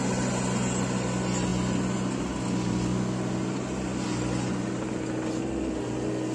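Hitachi Zaxis 19U mini excavator's diesel engine running steadily under working revs as the machine lifts and swings a loaded bucket of sand.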